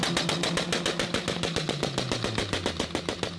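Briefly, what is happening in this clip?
Modified car engines accelerating hard and revving.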